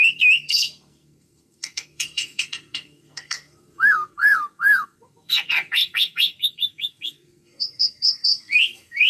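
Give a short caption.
Asian pied starling calling and singing close by: bursts of loud chattering and whistled notes with short pauses, including several phrases of three quick squeaky notes.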